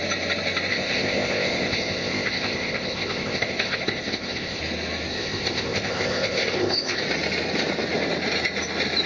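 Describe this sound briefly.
Heavy earthmoving machine's diesel engine running steadily, with scattered metallic clatter.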